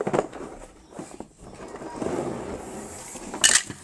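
Hard plastic toy pipes and connector pieces rattling and knocking as they are handled and set down on a wooden floor, with rustling in between and one sharp clack near the end.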